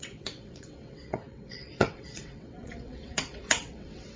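Sharp clicks and taps from a sauce bottle being handled, about seven in all, the loudest about two seconds in and two close together near the end.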